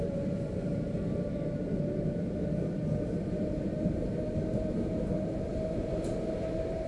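A suburban electric train heard from inside the carriage, running with a steady rumble and a motor whine that slowly rises in pitch as the train gathers speed. Two sharp clicks come near the end.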